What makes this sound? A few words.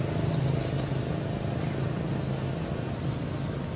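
vehicle engine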